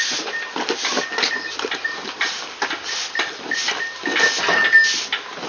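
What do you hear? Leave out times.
Straw hand broom sweeping a stony dirt yard.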